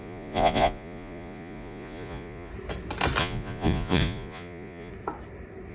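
A quick run of four sharp clicks, then a couple of seconds later cutlery clattering: a knife and spoon knocking on a plastic cutting board and dishes on a kitchen counter.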